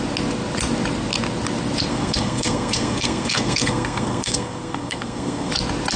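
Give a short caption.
Precision screwdriver clicking in quick, irregular runs as the tiny screws are turned out of a Samsung Galaxy S6 Edge's metal midframe.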